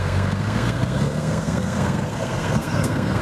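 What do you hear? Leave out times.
Scania V8 truck engine with a side-pipe exhaust, heard from inside the cab while driving. It runs with a steady deep drone.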